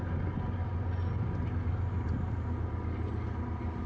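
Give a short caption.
Freight train rolling past with a pair of mid-train BNSF diesel locomotives working.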